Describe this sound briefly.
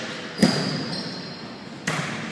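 Volleyball being struck by hands during a rally.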